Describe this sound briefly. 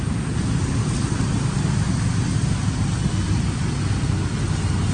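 Steady low rumble of a motor vehicle's engine running nearby.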